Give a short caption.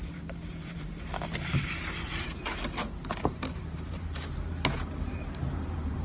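Brush and painting tools working on the painting surface: scattered light taps and dabs.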